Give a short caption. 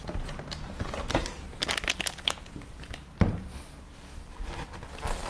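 Plastic packaging crinkling and rustling, with irregular light knocks, as bagged parts are lifted out of a cardboard box and set down on a table.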